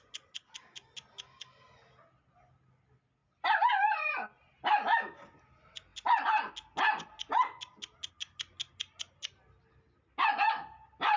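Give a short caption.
A dog barking in spaced groups of short sharp barks.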